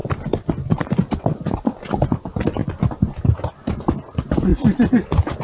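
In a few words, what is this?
horse hooves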